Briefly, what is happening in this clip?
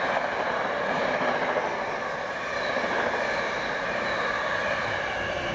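An NJ Transit passenger train of Comet V cars passing close at speed: a steady loud roar of wheels on rail with a high ringing whine.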